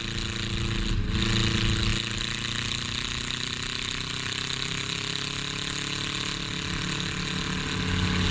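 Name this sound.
race car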